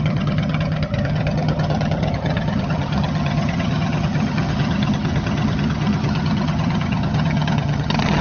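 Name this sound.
motorcycle engine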